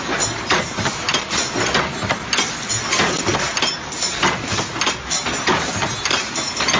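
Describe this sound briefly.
JH21 pneumatic punch presses running on a hinge-punching line.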